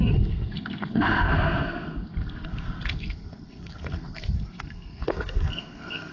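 Water splashing and dripping beside a plastic kayak as it is paddled toward the bank, with a longer splash about half a second in and a few sharp knocks on the hull later.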